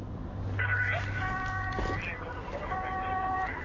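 A vehicle running with a steady low hum. Twice over it comes a steady chord of several held tones, each lasting under a second and about two seconds apart.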